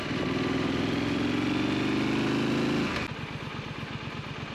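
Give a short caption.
Triumph Scrambler's parallel-twin engine accelerating hard.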